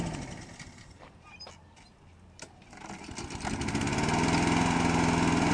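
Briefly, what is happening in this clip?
Two push-mower engines are pull-started warm, one after the other.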